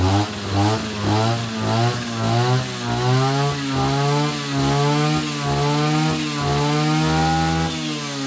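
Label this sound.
brush cutter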